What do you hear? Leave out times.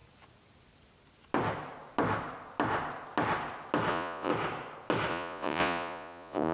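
Hammer driving nails into rough-sawn wooden wall sheathing boards.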